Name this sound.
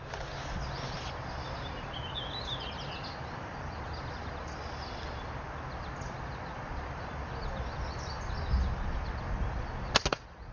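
slingshot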